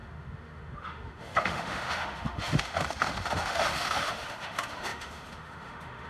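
A tracked excavator tearing into a house's upper wall and roof: about one and a half seconds in, a run of cracking, splintering crashes as siding and framing break, lasting about three seconds. Under it the excavator's engine runs steadily.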